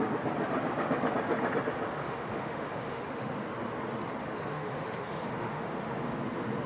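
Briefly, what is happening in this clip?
Steam locomotive hauling a train along the valley, heard from a distance as a steady rush of exhaust and running noise.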